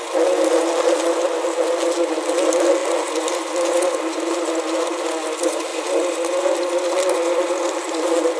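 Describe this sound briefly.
Many wasps buzzing inside a plastic wasp trap, picked up through a contact microphone clipped to the trap's lid: a dense, steady hum of overlapping wingbeats, with occasional faint ticks.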